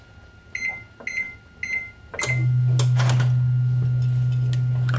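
Kitchen appliance keypad beeping four times, about half a second apart, as its buttons are pressed; on the last beep the appliance starts running with a steady low hum.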